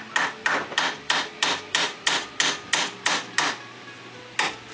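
Hammer tapping on the head of a stuck exhaust valve in a 1942 Briggs & Stratton Model A engine, about three sharp metal taps a second, then a short pause and two more near the end: the seized valve being worked free.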